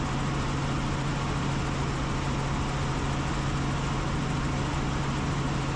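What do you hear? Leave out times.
Helicopter in steady flight: continuous loud engine and rotor noise with a strong, steady low hum beneath it.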